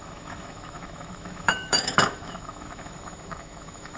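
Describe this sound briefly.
Cookware clatter.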